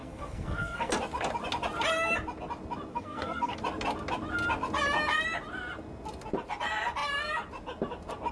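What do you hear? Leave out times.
Birds calling in repeated clusters of short, pitched calls.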